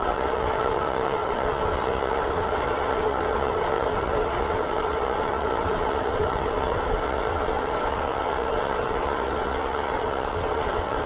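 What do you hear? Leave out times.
Bicycle rolling along a paved trail at steady speed.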